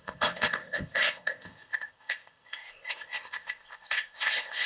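Light metal clicks and scrapes of a gas-blowback airsoft rifle's bolt carrier and charging handle being fitted and slid into the upper receiver. A longer run of sliding and scraping comes about four seconds in.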